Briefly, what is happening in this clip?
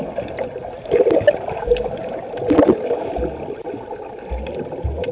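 Underwater sound picked up by a camera held below the surface: a muffled, gurgling wash of water and bubbles with scattered low thuds.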